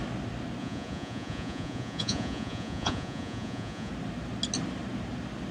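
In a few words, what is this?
computer mouse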